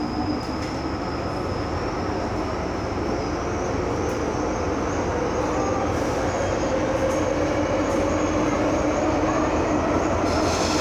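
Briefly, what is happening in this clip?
Inside an MTR M-Train carriage running through a tunnel.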